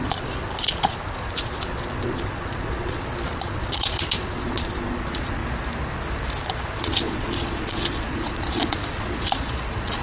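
A pit bull gnawing and tugging at a thin birch stem: irregular sharp cracks and snaps of wood and bark in its teeth, with a cluster of louder snaps about three and a half seconds in.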